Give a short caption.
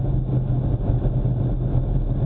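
A car driving along a road: steady engine and road noise, the engine's pitch rising and falling a little.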